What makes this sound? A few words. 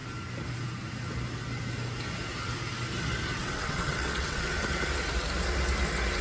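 grain mill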